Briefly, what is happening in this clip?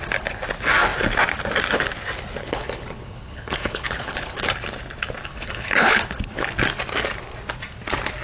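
Clear plastic packaging and a clear PVC (mika) sling bag crinkling and rustling as they are handled, in irregular bursts.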